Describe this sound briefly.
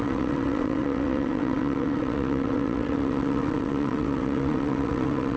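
Honda CRF dual-sport motorcycle's single-cylinder engine running at a steady pitch while cruising on a gravel road, over a constant rush of wind and tyre noise.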